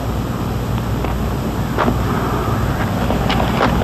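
Steady outdoor background noise on the soundtrack, with a single sharp knock about halfway through and a few more quick knocks near the end, like footfalls or hooves on packed dirt.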